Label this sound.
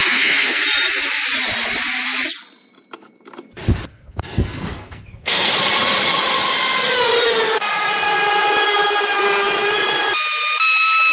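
power tool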